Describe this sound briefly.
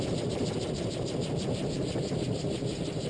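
Gyroplane rotor spinning down with the engine dead, just after a forced landing: a rhythmic whooshing rush that fades steadily as the blades slow.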